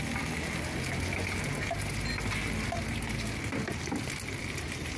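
Cimin and cilor frying in a round-cup cast-iron mold pan over a gas burner, a steady sizzle. A metal scraper clicks and scrapes against the pan about two and three seconds in, with a quick cluster of clicks near four seconds.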